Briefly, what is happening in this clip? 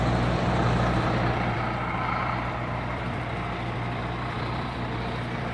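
Diesel engine of an International WorkStar dump truck idling steadily at one even low pitch.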